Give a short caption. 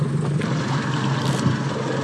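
Twin 150 hp outboard motors idling with a steady low hum, under an even hiss of wind and water.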